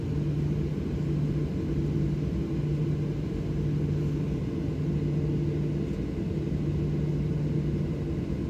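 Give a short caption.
Boeing 737-800 cabin with its CFM56-7B engines idling: a steady drone with a low rumble and no spool-up. The jet is lined up on the runway, waiting for takeoff thrust.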